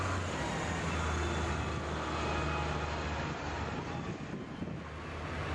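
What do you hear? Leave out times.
Farm tractor engines running steadily as a line of tractors, including a red Farmall and a John Deere, drives past one after another. The low engine drone swells and fades as each one goes by.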